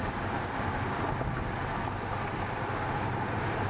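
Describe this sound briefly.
Steady road noise heard from inside a moving car's cabin: tyre and engine hum with no sudden events.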